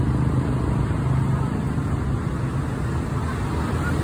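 Diesel engine of a large intercity coach running steadily as it rolls slowly up at close range, with street traffic around it.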